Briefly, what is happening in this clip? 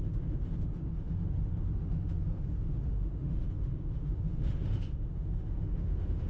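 Fiat Doblo 1.8 four-cylinder petrol engine and tyres heard from inside the cabin while driving in town: a steady engine and road rumble, with a few short knocks now and then.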